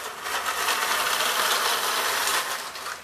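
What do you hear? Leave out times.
Small electric drive motors of a home-built RC tracked vehicle whirring as its tracks clatter and crunch over gravel.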